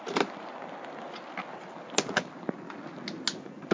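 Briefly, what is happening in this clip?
Scissors snipping the ties that hold a toy in its box, with handling of the packaging: scattered sharp clicks and snips over steady rustling.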